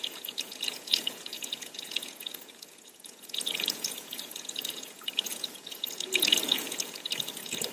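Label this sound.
water drip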